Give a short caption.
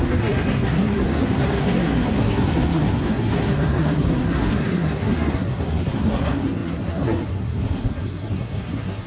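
Freight train of coal hopper cars rolling past, wheels clacking over the rail joints.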